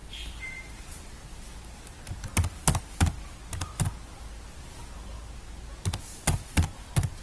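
Keys being typed on a computer keyboard, sharp clicks in two short runs of about four or five strokes each.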